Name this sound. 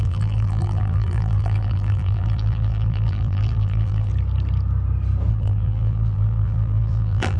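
car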